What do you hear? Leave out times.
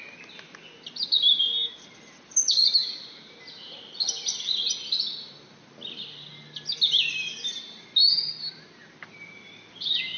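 Wild birds calling.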